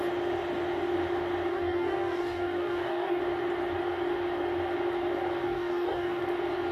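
Steady mechanical hum with one constant mid-pitched tone over an even hiss, unchanging throughout.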